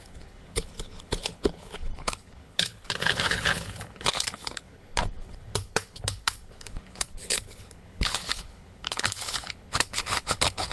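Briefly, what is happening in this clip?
Stiff plastic and foil pet-treat bags crinkling and rustling as they are handled and opened, with sharp clicks and taps throughout.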